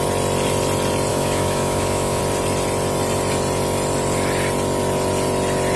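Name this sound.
plaster spray gun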